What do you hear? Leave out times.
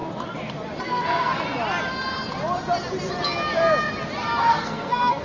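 Scattered shouts and calls of players and spectators at a youth football match, with no clear words.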